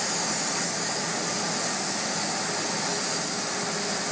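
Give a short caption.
Compressed-air gravity-feed spray gun hissing steadily as it sprays a coating.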